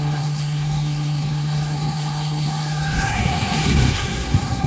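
Brushless electric motor of an Atomik Barbwire XL RC race boat running at speed on a 4S battery, a thin high whine that rises in pitch from about two seconds in, with a hiss of spray near the end. A low steady hum underneath stops about three seconds in.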